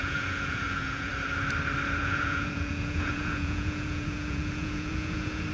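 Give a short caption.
Motorcycle engine running at a steady cruise under heavy wind rush on the microphone.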